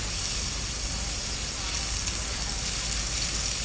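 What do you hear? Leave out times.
Butter and salmon fillet sizzling and crackling as they sear on a hot Himalayan salt block, a steady hiss with scattered small pops.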